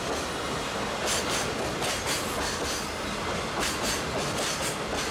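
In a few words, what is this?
freight train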